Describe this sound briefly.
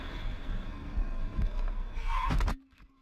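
Steady rushing of wind and water spray on a motorcycle-mounted camera riding through heavy rain.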